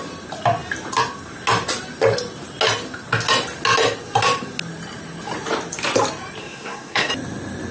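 Metal spoon stirring liquid in a glass bowl, clinking against the glass about twice a second, then stopping about six seconds in, with one more clink a second later.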